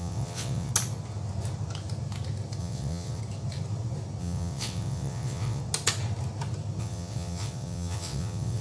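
Scattered light clicks and taps of a small screwdriver and fingers on a laptop's opened plastic-and-metal base at the hinge, over a steady low hum.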